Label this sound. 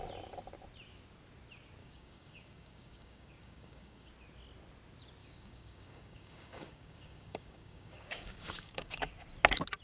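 quadcopter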